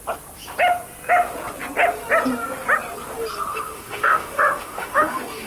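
A series of short, pitched animal calls, repeating about twice a second.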